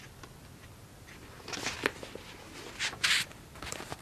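Pages of a paperback manga rustling as the book is handled and opened, in a few short rustles of paper, the loudest about three seconds in.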